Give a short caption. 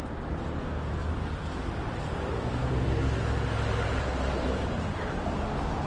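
Road traffic going by.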